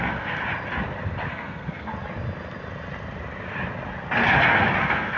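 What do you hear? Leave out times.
Construction-site machinery and vehicle noise, a steady low rumble.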